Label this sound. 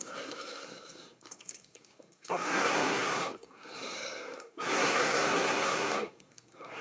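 noodle slurping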